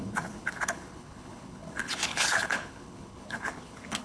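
Paper pages of a CD photobooklet being handled and turned: short rustles and light clicks, with a longer, louder rustle about two seconds in.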